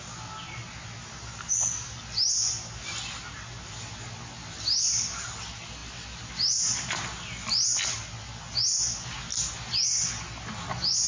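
A bird chirping: about ten short, high-pitched calls, roughly one a second, with two sharp clicks near the middle and a steady low hum underneath.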